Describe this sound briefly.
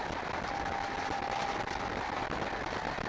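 A moving train heard from on board: steady loud rushing and rattling of the running train, with wind buffeting the microphone.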